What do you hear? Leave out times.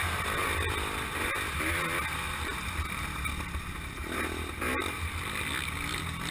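Dirt bike engine revving hard and easing off again and again as it is ridden round a motocross track, its pitch rising and falling with throttle and gear changes. Heard from a helmet-mounted camera, with wind buffeting the microphone underneath.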